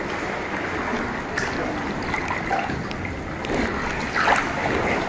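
Kayak paddles dipping and splashing in calm water, with water lapping around the hulls, and a louder splash or two about four seconds in.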